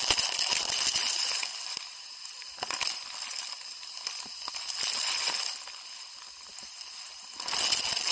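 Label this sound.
waterfall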